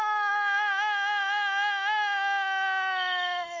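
A woman's long, loud, drawn-out wail, held on one wavering pitch, sliding down and fading just before the end.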